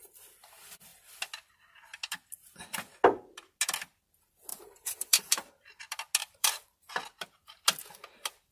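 Metal hand tools clicking, tapping and scraping irregularly against the rear output housing of a Turner T5A gearbox while the old rear oil seal is pried out, with a louder knock about two and a half seconds in.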